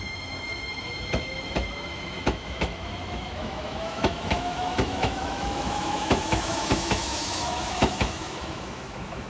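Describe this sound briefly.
Keisei electric commuter train pulling out of the station.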